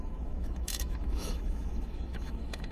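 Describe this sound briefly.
Scattered light clicks and ticks of metal tweezers and a tiny spring against a small plastic part over a stainless steel tray, over a steady low hum.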